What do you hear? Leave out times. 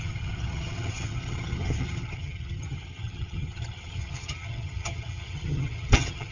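John Deere 5050D tractor's diesel engine labouring as the tractor climbs a steep dirt mound with its front wheels lifting, heard as an uneven low rumble. A few sharp clicks.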